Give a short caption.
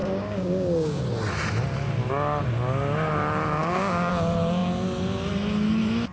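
Fiat Seicento rally car engine revving hard, its pitch climbing and dropping again and again as it accelerates, changes gear and lifts off for corners.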